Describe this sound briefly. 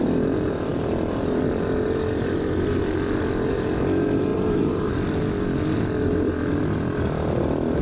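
Small ATV engines running through off-road riding, the engine note rising and falling over and over as the throttle is opened and eased off.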